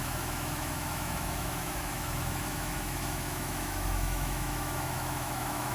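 Mercedes CL63 AMG V8 idling steadily through an exhaust with its resonators deleted, swelling slightly about four seconds in.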